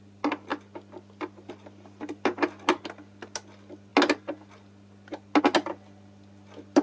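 Small wrench working the nut of a volume potentiometer on a semi-acoustic guitar's top: a string of irregular metallic clicks and taps, some in quick pairs, over a steady low electrical hum.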